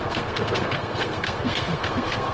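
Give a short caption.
Hydro-jetting machine running during sewer root cutting.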